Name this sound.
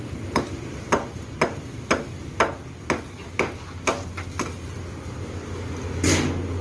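knocking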